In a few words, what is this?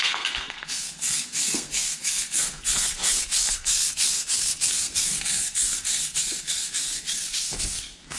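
spray paint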